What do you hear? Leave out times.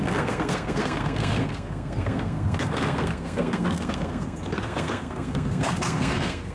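Footsteps and a hard-shell rolling suitcase's wheels moving along a jet bridge floor, with irregular knocks and clatter over a steady low hum.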